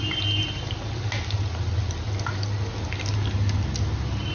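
Vegetable Manchurian balls deep-frying in hot oil: a steady bubbling with scattered crackles and pops as a spoon lifts the fried balls out one at a time. A low steady hum runs underneath.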